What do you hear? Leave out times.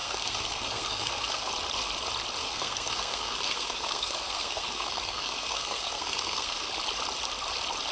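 A small brook pouring over a low step through dead grass, its water splashing and babbling steadily, heard close up.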